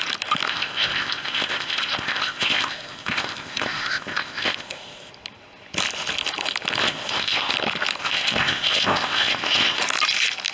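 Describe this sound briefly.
A walker's footsteps crunching along a dry track, with the rustle and crackle of grass and weeds brushing against the camera.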